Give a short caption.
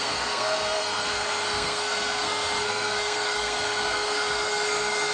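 Handheld electric air pump running steadily with a constant whine as it blows up a flat vinyl inflatable tyre.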